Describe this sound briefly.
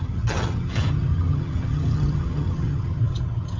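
Metal utensils clicking and scraping on a metal griddle plate as shaved chicken is chopped, a handful of sharp clinks spread through, over a steady low rumble of background noise.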